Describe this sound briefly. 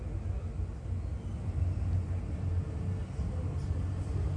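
Running noise of a moving tram heard from inside the car: a continuous low rumble from the wheels and drive.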